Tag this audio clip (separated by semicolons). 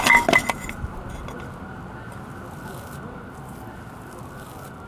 ambient; crash; foley; outdoor; window